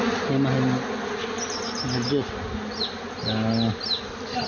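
Honeybees buzzing around a comb frame lifted from the hive, with three louder passes as bees fly close to the microphone: about half a second in, about two seconds in, and about three and a half seconds in.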